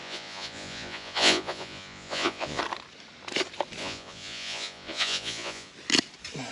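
A hand digging tool chopping and scraping into dirt: about six sharp strikes spaced roughly a second apart, with crackling soil between them.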